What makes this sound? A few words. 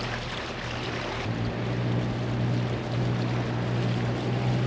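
boat engine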